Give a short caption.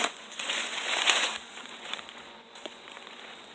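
Papery crinkling and rustling as a bald-faced hornet nest's paper envelope and the shrub leaves around it are handled.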